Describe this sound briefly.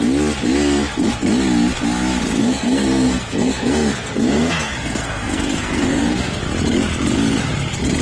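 Dirt bike engine on a rough trail climb, the throttle opened and closed again and again so the pitch keeps rising and falling.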